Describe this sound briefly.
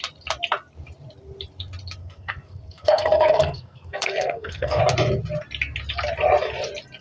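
Batter-coated okra deep-frying in hot oil in a clay pot.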